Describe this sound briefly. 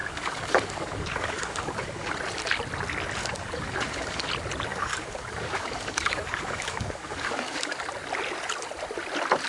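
Canoe being paddled on a lake: many small, irregular splashes and drips of water.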